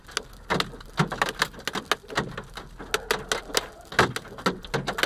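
Hailstones striking a car's windshield and body: sharp, irregular knocks several times a second, some much louder than others.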